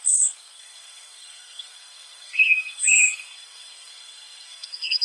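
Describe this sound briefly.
Several birds chirping and singing.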